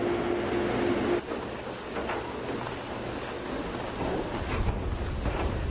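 Steady rushing air noise of ventilation equipment with no let-up. About a second in, a cut changes it to a brighter hiss carrying a steady high whine.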